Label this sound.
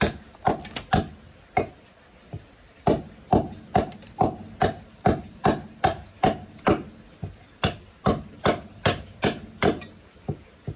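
hatchet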